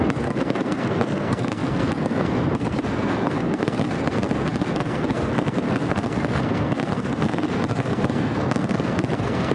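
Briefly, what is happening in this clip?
Fireworks display: aerial shells going off in a dense, near-continuous barrage of bangs, loud throughout with no pauses.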